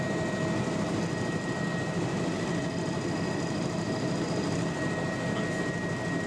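Helicopter in flight, heard from aboard: a steady, loud drone of engine and rotor with a constant high whine running through it.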